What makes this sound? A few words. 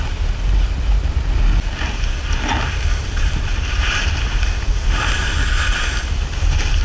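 skis on snow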